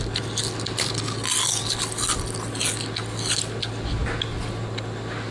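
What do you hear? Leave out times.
Crisp air-fried kale chips crackling and crunching as they are picked up and dropped by hand. Many sharp little crackles.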